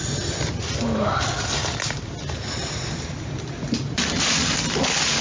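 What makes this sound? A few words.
leaves rustling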